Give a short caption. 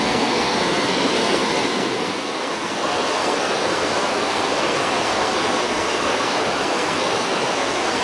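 Water rushing over rocks from small waterfalls and stream rapids.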